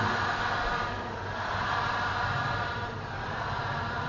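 Steady faint background hiss and low hum of the recording, with no voice.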